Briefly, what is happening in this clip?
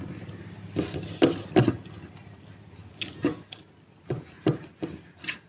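Fingers mixing and gathering cooked rice in a stainless-steel bowl.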